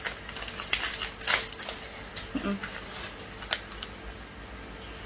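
Plastic wrapper of a packet of Good Day chocolate chip cookies crinkling in a few sharp, scattered crackles as cookies are taken out of it. A brief short hum from a person comes partway through.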